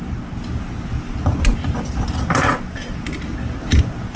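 Scattered light clicks and metallic clinks from hand work on a Bixpy motor's propeller nut: the nut is turned on by hand and an adjustable wrench is set on it. The loudest clink comes about halfway through, with another sharp click near the end.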